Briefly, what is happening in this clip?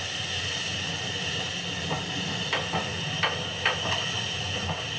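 Steam locomotive giving off a steady hiss of escaping steam as it pulls away with its train.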